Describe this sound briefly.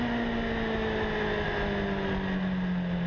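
Suzuki GSX-R 750 inline-four through a Mivv GP aftermarket exhaust, ridden on the road.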